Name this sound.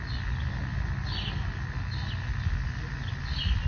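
bird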